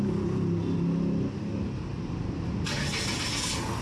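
Chery Tiggo 5X SUV's engine being remote-started from its key fob and running. There is a steady low hum through the first half and a burst of noise lasting about a second, about three seconds in.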